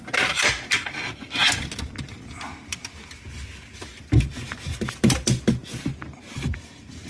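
Hands handling the plastic parts of a dishwasher air gap: irregular scraping and rubbing with a scatter of sharp knocks and clicks.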